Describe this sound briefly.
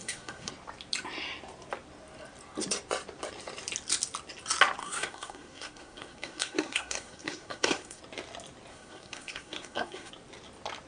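A person chewing fish close to the microphone: irregular wet mouth clicks and smacks with occasional crunches.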